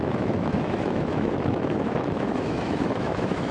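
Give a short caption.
Double-stack intermodal freight train's well cars passing at speed: a loud, steady rumble of steel wheels on the rails with scattered clacks, going on without a break.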